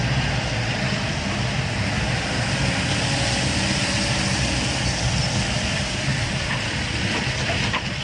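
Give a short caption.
Inside a vehicle driving slowly over a rough gravel mountain road: steady engine and road rumble with the body knocking and rattling over stones.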